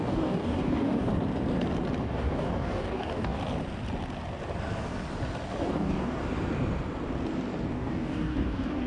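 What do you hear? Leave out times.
Hard-shell suitcase wheels rolling over paving stones.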